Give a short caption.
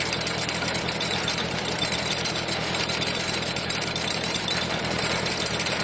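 Tractor engine running steadily, driving a PTO-powered cone screw log splitter through a chain-and-sprocket reduction as the screw bores into a log. A few sharp cracks come through as the wood splits.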